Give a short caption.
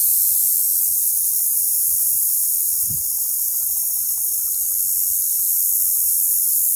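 A steady high-pitched hiss throughout.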